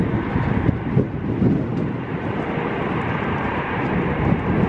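Antonov An-124's four Progress D-18T turbofans at takeoff power during the takeoff roll, heard from a distance as a steady deep rumble.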